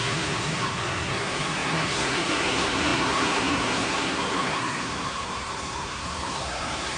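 A small pond fountain splashing steadily, its jet bubbling up through the water surface.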